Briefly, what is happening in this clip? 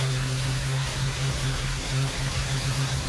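Quadcopter drone's electric motors and propellers humming steadily close to the microphone.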